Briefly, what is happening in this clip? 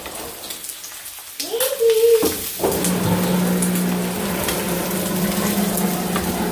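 Eggs and sliced meat frying in a nonstick pan, a steady sizzle broken by clicks and scrapes of a wooden spatula.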